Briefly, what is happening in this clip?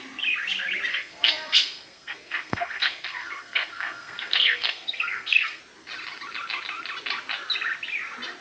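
Small caged finches chirping: a rapid, busy stream of short high chirps.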